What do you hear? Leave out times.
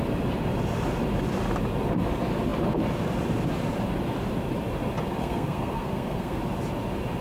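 Freight train of covered hopper and tank cars rolling past: a steady rumble of steel wheels on rail that slowly eases.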